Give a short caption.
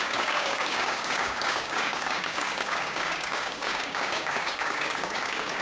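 Audience applauding.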